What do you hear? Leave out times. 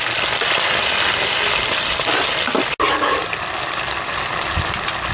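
Chili sauce and chopped garlic sizzling in hot oil in a nonstick frying pan.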